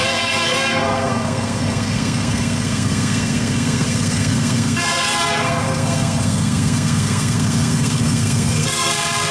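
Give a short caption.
Diesel freight locomotive, EMD GP39E BNSF 2911, running under power and growing louder as it approaches, its air horn sounding long, long, short, long: the standard warning for a level crossing.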